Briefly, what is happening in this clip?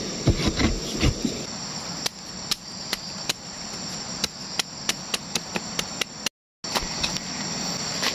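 Steady, high-pitched chorus of tropical forest insects, with scattered knocks of green sago palm stems being handled.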